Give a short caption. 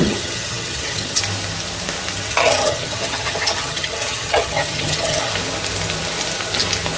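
Breaded chicken-and-bread patties shallow-frying in hot oil in a pan, sizzling steadily.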